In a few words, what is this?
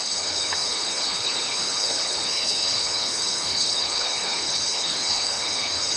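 insects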